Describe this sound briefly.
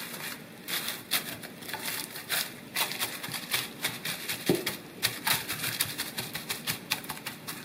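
Plastic cling wrap crinkling as hands press and smooth it into a loaf pan.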